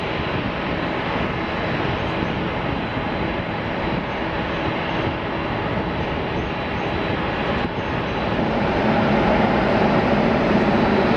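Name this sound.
jet engine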